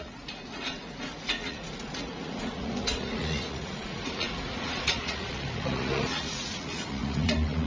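Block of steamed bread toasting on a flat, greased steel griddle: a steady sizzle, with metal spatulas scraping and tapping against the plate many times. A low hum comes in near the end.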